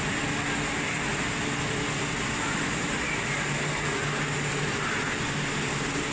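Steady mechanical hum and hiss of a ton bag packing machine line running, even throughout with no distinct knocks.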